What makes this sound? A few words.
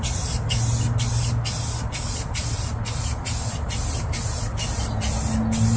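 spray can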